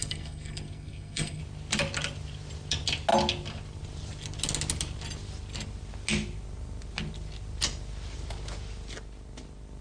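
Hand socket ratchet clicking in two short rapid runs as it is worked on the engine's fixings, with scattered clinks and knocks of metal tools; the sharpest knock comes about six and a half seconds in.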